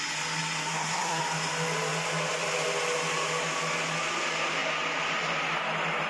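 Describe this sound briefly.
Homogenizer mixing tank running: the frame agitator churning liquid over a steady motor hum, with a faint whine slowly rising in pitch.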